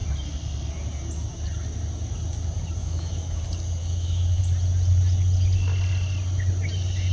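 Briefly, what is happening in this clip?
Outdoor ambience.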